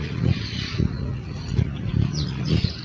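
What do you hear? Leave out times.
Hummingbird hovering at a nectar feeder, its wings giving a steady low hum broken by irregular low thumps, while other birds chirp faintly now and then in the background.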